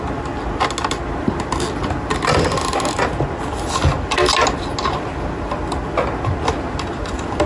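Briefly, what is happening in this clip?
Hands handling the pieces and packaging of a Hello Kitty toy bunk bed, making irregular light clicks and taps with a few short rustles.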